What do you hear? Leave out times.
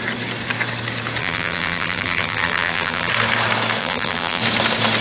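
Model class 47 diesel locomotive running on garden railway track: its electric motor hums steadily and the wheels clatter lightly on the rails.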